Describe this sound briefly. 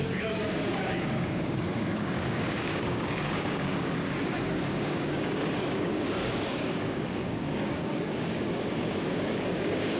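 Several speedway motorcycles running on an ice track, their engines revving unevenly throughout, mixed with voices from the crowd in the hall.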